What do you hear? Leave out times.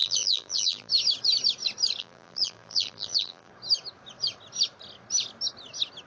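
Baby chicks peeping.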